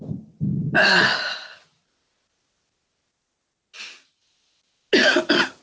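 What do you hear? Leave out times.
A person coughing.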